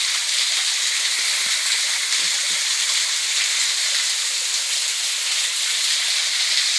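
A small waterfall on a forest stream, its water falling and splashing over rock with a steady rush.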